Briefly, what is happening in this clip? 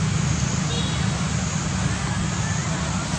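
Steady outdoor background noise, a continuous low rumble with hiss, with no clear animal calls standing out.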